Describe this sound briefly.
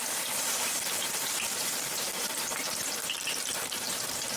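Spinach and potato pakora batter deep-frying in hot oil in a pot, sizzling steadily with a dense spray of fine crackles.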